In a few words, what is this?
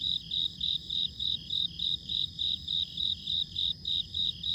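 cricket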